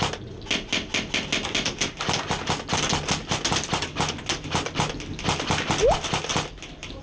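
Airsoft gun firing quick strings of shots, sharp clicks several a second, irregularly spaced. A short rising squeak about six seconds in.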